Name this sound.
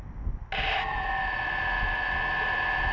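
quadcopter drone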